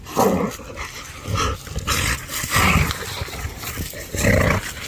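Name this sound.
dog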